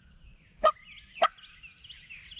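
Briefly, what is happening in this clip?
Wild turkey yelps and clucks.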